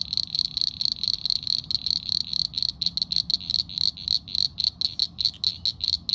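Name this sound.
frog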